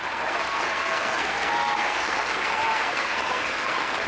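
Audience applause, a dense steady clapping that swells in at the start, with a few faint voices wavering above it.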